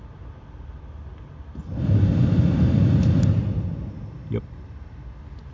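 A 2006 Hummer H3's HVAC blower motor spins up with a rush of air about two seconds in when its wire is grounded directly, runs for about two seconds, then winds down. It runs, so the motor is good and the no-fan fault lies in the blower resistor or its burnt connector.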